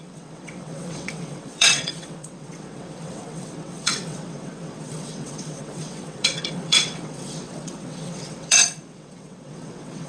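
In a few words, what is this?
spoon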